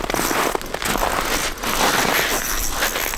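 Crunching and rustling from movement on snow-covered ice, with scattered sharp clicks: snow compacting under knees and boots, and clothing rustling.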